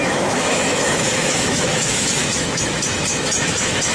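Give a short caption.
Freight train's container-laden wagons rolling past on the rails, wheels clicking over the joints.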